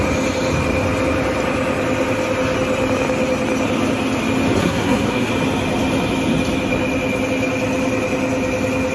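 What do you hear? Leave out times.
Steady hum of workshop machinery running.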